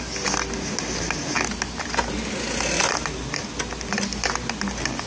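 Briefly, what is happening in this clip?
Small plastic clicks and taps from an NKOK RC toy garbage truck and its controls, coming irregularly throughout.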